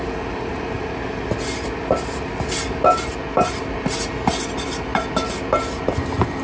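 Metal utensil clinking and scraping against a cooking pot as warmed roux is scraped in and stirred. There are about a dozen sharp, ringing knocks, starting about one and a half seconds in, over a faint steady hum.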